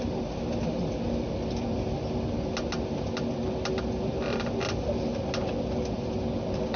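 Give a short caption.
Airliner cabin during taxi: the steady hum and rumble of the jet engines.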